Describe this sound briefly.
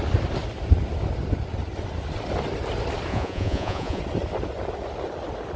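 Lake Superior surf: small choppy waves breaking and washing up on a sandy beach.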